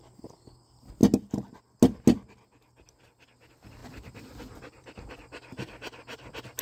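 A dog panting fast with its mouth open and its lips full of porcupine quills; the steady panting sets in about three and a half seconds in. Earlier, two short loud vocal sounds break in, about a second apart.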